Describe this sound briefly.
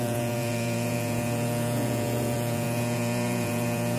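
Petrol brush cutter engine running at high speed while its nylon trimmer line cuts grass.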